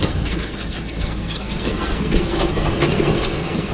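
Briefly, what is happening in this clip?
Mountain bike rolling along a dirt trail: a steady rumble of tyres and wind on the microphone, with scattered rattles and clicks from the bike.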